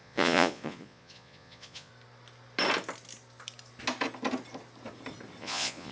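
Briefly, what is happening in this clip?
Metal hand tools clinking and scraping as socket-wrench extensions are pulled apart and handled.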